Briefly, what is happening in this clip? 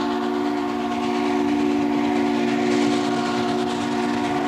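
Steam locomotive's chime whistle sounding in a long, steady, multi-note chord as the train runs past, with a rush of steam and running noise beneath it.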